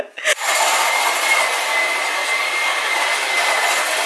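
Steady whirring noise with a faint high whine, as from a small electric appliance's motor and fan, starting about half a second in after a brief burst of laughing voices.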